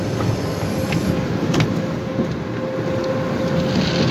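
Automatic car wash machinery running with water spraying onto the car, heard from inside the car, over a steady hum.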